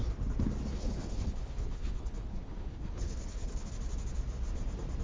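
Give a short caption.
Charcoal stick scratching and hand rubbing across sketchbook paper as charcoal marks are drawn and smudged, faint.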